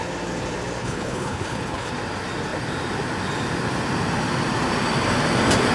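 Electric locomotive hauling a passenger train, approaching and running past along the platform. The rumble grows steadily louder, with a few sharp clacks near the end as the locomotive passes closest.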